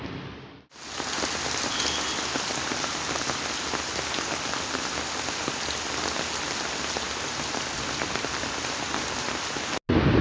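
Heavy rain falling in a storm, a dense, steady patter of drops that starts abruptly about a second in. Just before the end it cuts to a louder, deeper rushing noise.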